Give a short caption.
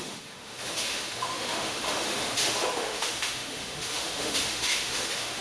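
Bowling alley din: a steady rumble of balls rolling down the lanes, with scattered knocks and clatters of pins and pinsetter machinery.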